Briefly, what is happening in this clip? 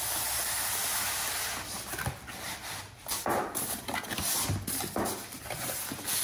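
Cardboard packaging and a polystyrene foam insert rubbing and scraping as the foam case is slid out of the box, with a few sharp knocks of handling against the wooden table.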